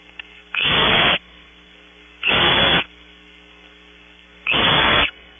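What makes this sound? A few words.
barn owl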